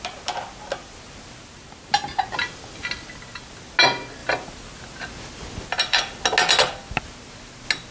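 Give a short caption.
Metal lathe running while it cuts off a turned metal plug.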